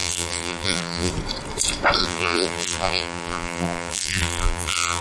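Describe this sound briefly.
Close-miked chewing and biting of a soft egg breakfast sandwich: wet mouth clicks and smacks, with a few sharper bites.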